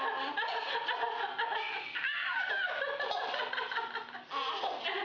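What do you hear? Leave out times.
Baby laughing hysterically in peal after peal as she is nuzzled.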